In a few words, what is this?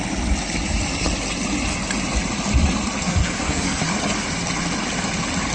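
weir water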